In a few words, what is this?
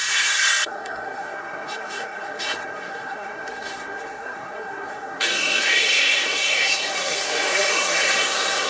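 power tools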